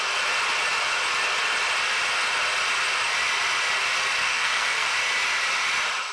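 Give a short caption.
Countertop blender with a glass jar running steadily, puréeing a thick mix of chopped peppers, herbs and vegetables.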